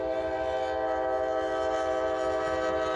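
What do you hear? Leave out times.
Diesel locomotive air horn sounding for a road crossing: a long blast, a short one.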